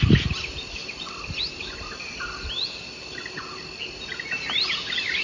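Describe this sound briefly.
Forest ambience: a steady high-pitched insect drone with scattered bird chirps.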